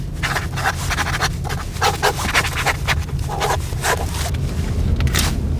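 Pencil scratching across paper in a run of quick, irregular strokes, over the steady low rumble of a car's cabin on the road.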